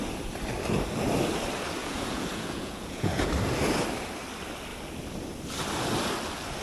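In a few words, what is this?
waves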